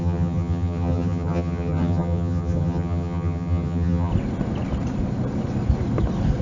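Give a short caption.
Outdoor ambience: a low rumble of wind on the microphone, faint distant voices in short snatches, and a thin steady high-pitched whine throughout.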